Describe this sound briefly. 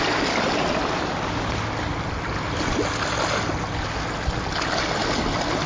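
Small waves washing and splashing against shoreline rocks, a steady watery hiss.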